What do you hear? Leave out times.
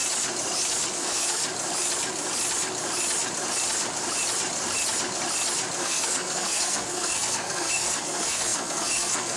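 Heidelberg GTO 46 single-colour sheetfed offset press running while printing: an even, rapid mechanical clatter of the sheet-feeding and gripper mechanism repeating at a steady pace, over a steady hum.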